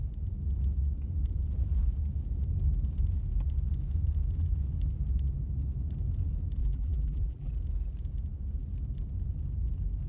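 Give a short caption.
Steady low rumble of a car driving on a snow-packed road, engine and tyre noise heard from inside the cabin.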